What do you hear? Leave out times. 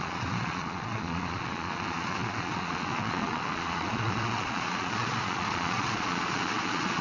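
Xplode Vezuv ground fountain firework burning.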